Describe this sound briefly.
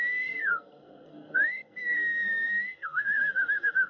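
A person whistling.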